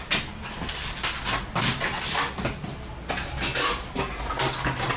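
Handling of a cardboard card box and foil card packs on a glass counter: scattered rustles and light taps at irregular intervals.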